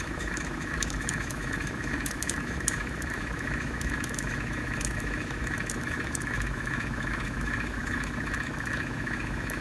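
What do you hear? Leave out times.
Small electric motor of a tumbler cup turner running with a faint steady hum, with faint scattered clicks.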